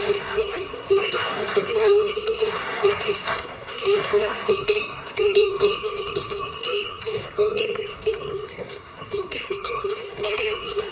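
Bells on a string of pack yaks clanging as the animals walk past, many overlapping strikes over a steady ringing tone.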